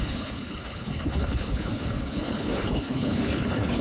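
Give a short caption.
Freight wagons of a long steel train rolling past at close range: a continuous rumble of wheels on rail with a steady high-pitched wheel squeal over it and occasional clacks from the wheels.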